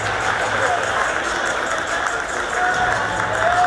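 Indoor track arena ambience: a steady hall murmur with a low hum, and faint distant voices calling out, loudest near the end.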